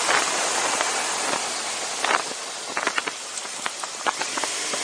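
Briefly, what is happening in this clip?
Wind rushing over the microphone of a camera on a moving BMW adventure motorcycle, with the engine underneath.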